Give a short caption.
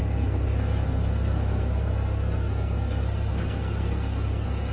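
Bobcat S185 skid steer's diesel engine running steadily.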